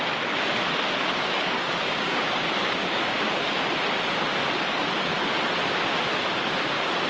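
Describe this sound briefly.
Fast, clear mountain stream rushing steadily over rocks and through a riffle, a loud even water noise.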